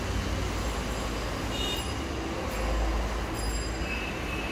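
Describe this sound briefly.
Steady noise of busy city road traffic, with a heavy low rumble.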